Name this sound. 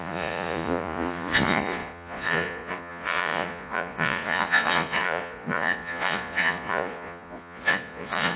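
spanner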